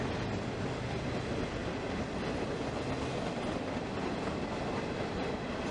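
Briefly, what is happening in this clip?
Freight train cars rolling past at speed: a steady rumble and clatter of steel wheels on the rails.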